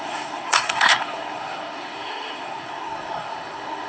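A few sharp clicks and knocks of a plastic 00 gauge model tanker wagon being handled and set down on a wooden desk: one click a little under a second in, then a quick cluster just after, over a steady faint hum.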